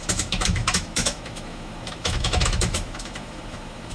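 Typing on a computer keyboard: an irregular run of key clicks as a line of code is entered.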